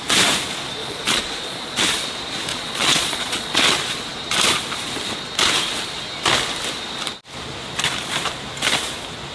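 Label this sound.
knocking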